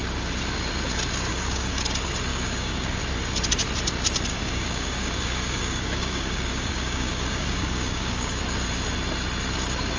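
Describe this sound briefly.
Creality Falcon 2 22 W diode laser engraver running while it engraves plywood: its fan and air assist give a steady noise, with a few faint clicks.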